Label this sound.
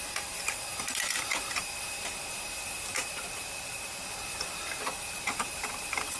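CPU socket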